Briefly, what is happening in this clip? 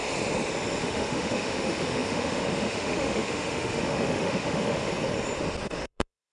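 Jetboil Zip gas canister stove burning at full flame under a full pot of water, a steady hiss with faint steady tones.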